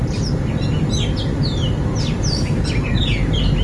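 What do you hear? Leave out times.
Several birds chirping and calling in quick, scattered notes, over a steady low hum.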